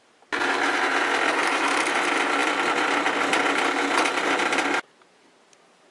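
Drill press running, its bit cutting into a metal block. The sound starts suddenly about half a second in, holds steady, and cuts off about five seconds in.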